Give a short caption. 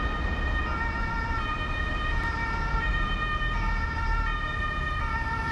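German ambulance two-tone siren (Martinshorn) sounding, switching back and forth between a high and a low note.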